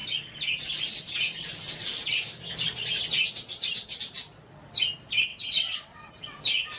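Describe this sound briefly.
Pet budgerigars chattering.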